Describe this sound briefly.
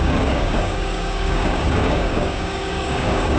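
Mazak Integrex mill-turn shape-broaching a square hardy hole in a metal anvil.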